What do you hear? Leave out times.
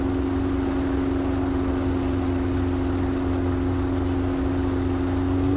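A light high-wing STOL bush plane's propeller engine runs steadily.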